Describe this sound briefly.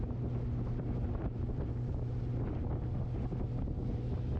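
The outboard motor of a 17-foot Bass Tracker bass boat speeds up.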